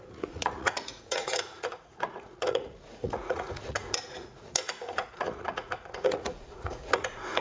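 Small stamped steel wrench turning a nut onto a bolt in short strokes, clinking and tapping against the metal: a string of irregular metallic clicks as the TV is tightened onto the wall-mount bracket.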